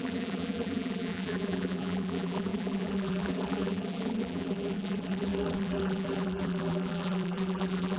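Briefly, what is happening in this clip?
F330 quadcopter's electric motors and propellers running with a steady whine, heard up close from the camera on the drone.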